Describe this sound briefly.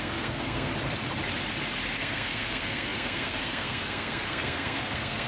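Battered jumbo squid deep-frying in a fryer of hot oil: a steady sizzle and bubbling, with a steady low hum beneath it.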